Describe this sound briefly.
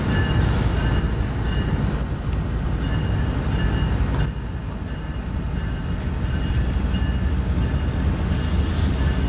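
CSX diesel-electric freight locomotives approach and pass close by at a grade crossing, their engines making a heavy low drone that swells as the lead units go past. Over it the crossing's warning bell rings in a steady repeating pattern.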